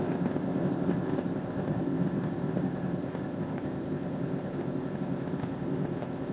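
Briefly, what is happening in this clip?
Boeing 777-200's jet engines heard from inside the passenger cabin: a steady rumble and whine at low power as the airliner moves on the ground.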